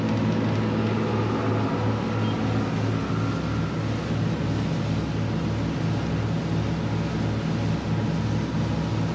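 Motor cruiser's inboard engine running steadily under way, heard from inside the wheelhouse: a steady low drone with a light regular throb, over the rush of the hull through the water.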